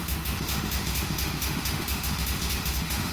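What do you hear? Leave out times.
Small gasoline engine of a pressure washer running steadily with a fast, even pulse.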